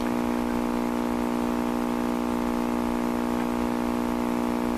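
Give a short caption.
Lafayette HA-63 tube communication receiver's speaker giving a steady hum with a dense stack of overtones and no station coming through: power-supply ripple from bad filter capacitors, with the set running at reduced voltage on a variac.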